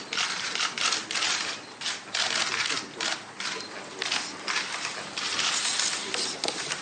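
A dense, irregular run of rapid clicks: many press cameras' shutters firing at once during a photo opportunity.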